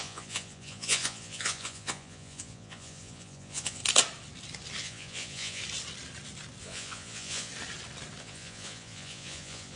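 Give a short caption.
Packing material crinkling and tearing as an item is unwrapped by hand.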